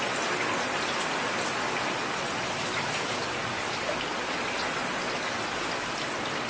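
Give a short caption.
Heavy rain falling steadily, a dense even hiss of drops.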